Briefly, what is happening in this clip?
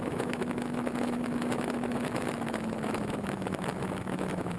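Electric motor and spinning propeller of a Parkzone Radian Pro RC glider, a steady hum over wind rushing past the camera.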